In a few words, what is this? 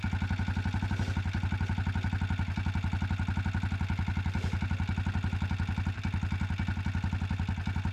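motorcycle engine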